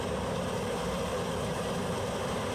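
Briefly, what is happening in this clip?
A Case IH sugarcane harvester and a New Holland 3630 tractor run together with a steady heavy diesel drone while the harvester works.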